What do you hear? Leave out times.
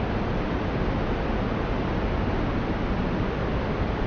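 Steady, unbroken rush of water pouring over Niagara Falls.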